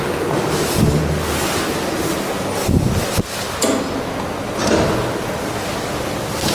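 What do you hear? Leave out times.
A Bauer passenger elevator in use: its doors slide and clunk, and the car runs under a steady hum with scattered knocks.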